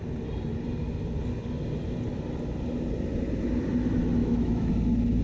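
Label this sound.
water flow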